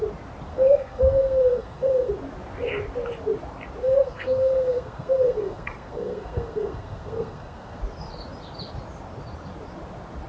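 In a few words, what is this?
pigeon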